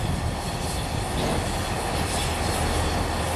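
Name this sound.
steam locomotive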